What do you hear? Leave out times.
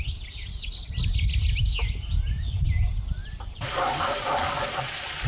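Kitchen clatter of a knife and utensils on a board and in dishes.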